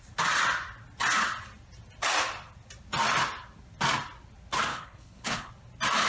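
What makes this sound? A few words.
taping knife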